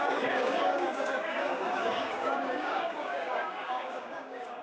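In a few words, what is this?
crowd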